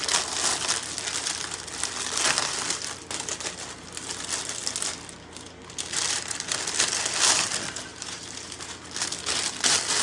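Plastic packaging crinkling and rustling in irregular bursts as it is handled and opened.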